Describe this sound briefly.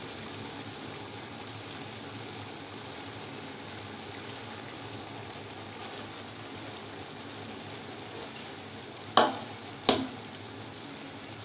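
Potato biryani gravy bubbling and sizzling steadily in a pot.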